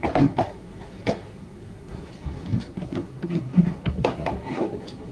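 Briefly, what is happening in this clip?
Cardboard trading-card box and its lid being handled: scattered light taps, scrapes and rustles.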